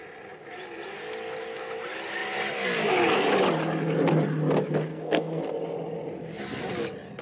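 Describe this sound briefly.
Traxxas Slash 4x4 VXL RC short-course truck's brushless electric motor whining, its pitch rising and falling with the throttle, over the noise of its tyres on dirt.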